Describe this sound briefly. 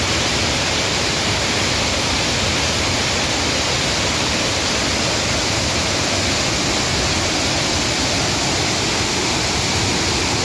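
Mountain river swollen by heavy rain, pouring over a waterfall: a steady, loud rush of white water.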